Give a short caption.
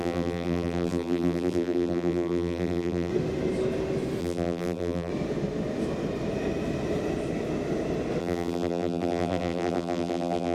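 Stockholm Metro C14 train accelerating away from a station, heard from inside the car.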